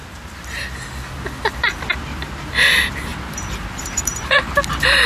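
A puppy giving a few short, high yips and whimpers during tug-of-war play with a larger dog, over a steady low rumble.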